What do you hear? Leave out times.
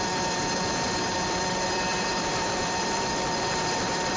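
A 100cc two-stroke kart engine held at a steady high pitch at full speed, with wind rushing over the microphone.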